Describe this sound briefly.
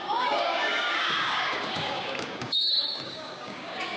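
A basketball bouncing on a gym floor amid spectators' voices in a large gymnasium.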